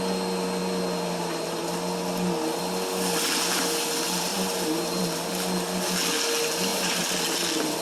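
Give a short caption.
Stick vacuum cleaner running steadily as its head is pushed back and forth over a carpeted mat, picking up fine dirt. Its motor hum wavers a little in pitch and the suction hiss swells at times, with a few sharp clicks.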